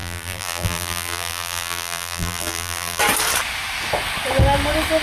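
Food sizzling in a hot cooking pot, with several sharp knocks of a utensil against the pot. The sizzle starts suddenly just under a second in and cuts off about three seconds later.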